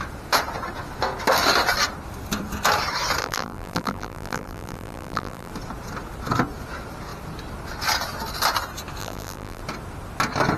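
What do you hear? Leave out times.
Parts of a Seek Outside tent stove being handled and fitted together during assembly: irregular clicks, knocks and short scrapes, some sharp and loud, with pauses between them.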